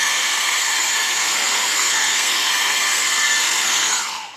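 Handheld hair dryer blowing steadily with a high motor whine, switched off near the end, the whine falling as the motor winds down.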